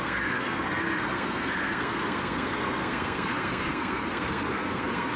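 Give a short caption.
Steady background noise with no distinct events, a constant even hiss and hum.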